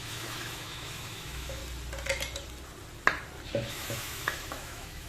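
Water poured into spice paste frying in a hot wok, sizzling and hissing as a spatula stirs it. The spatula knocks and scrapes against the wok several times; the sharpest knock comes about two and a half seconds in.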